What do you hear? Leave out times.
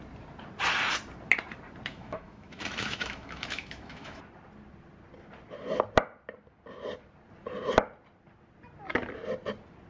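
Cooking-oil spray can hissing in short bursts over breaded cutlets. Later come a few sharp knocks and clatter of a knife and tray on a wooden cutting board.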